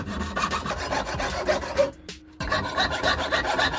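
Jeweler's piercing saw cutting through sheet metal in rapid back-and-forth strokes, with a short pause about two seconds in.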